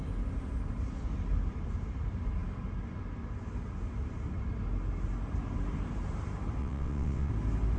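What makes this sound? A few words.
car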